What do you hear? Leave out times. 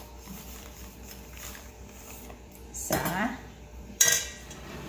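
Clinks and knocks of kitchenware against stainless steel mixing bowls as flour is measured out with a measuring cup.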